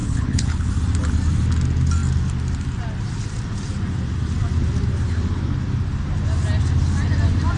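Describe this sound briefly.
Steady low rumble of outdoor street noise with indistinct voices of people nearby.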